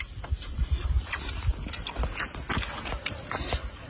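Eating noises: irregular small clicks and smacks of chewing and of fingers picking apart charred grilled fish.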